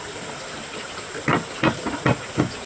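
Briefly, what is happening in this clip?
Water splashing and trickling as plastic basins are rinsed, with scattered single knocks.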